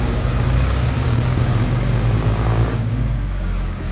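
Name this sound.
tractor engine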